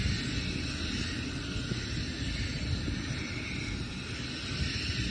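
Helicopter running on the pad: a steady, loud turbine and rotor noise with a strong high hiss over a rough low rumble.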